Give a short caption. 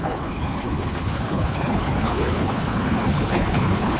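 Busy city street noise: a steady low traffic rumble with people's voices talking indistinctly.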